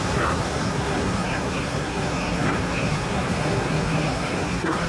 林口磚窯廠 - 周邊聲音
臺灣